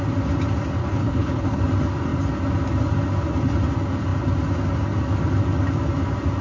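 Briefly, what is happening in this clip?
Steady low kitchen hum, like a running extractor fan, over the frying, with three faint clicks as chopsticks touch the frying pan.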